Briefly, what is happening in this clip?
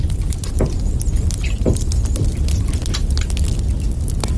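Small kitchen handling sounds.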